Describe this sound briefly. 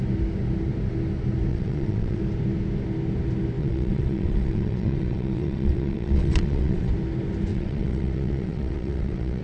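Airbus A319-132 jet engines (IAE V2500) heard from inside the passenger cabin at taxi power: a steady low rumble with a hum.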